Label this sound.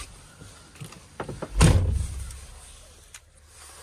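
car door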